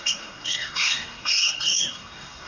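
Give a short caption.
Wild parrots screeching.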